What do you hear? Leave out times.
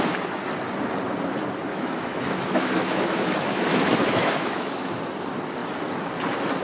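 Waves washing onto a reef-fringed beach.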